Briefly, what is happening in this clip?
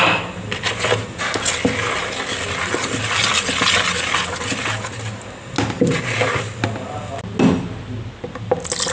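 Wire whisk stirring pancake batter in a plastic mixing bowl, with sharp clinks and knocks against the bowl and short splashy pours of liquid from a small plastic cup.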